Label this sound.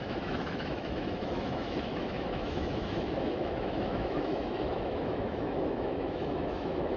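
steam train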